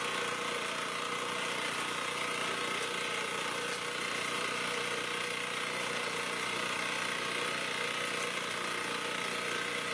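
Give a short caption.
Small engine of a walk-behind sugarcane cutting machine running steadily at a constant speed.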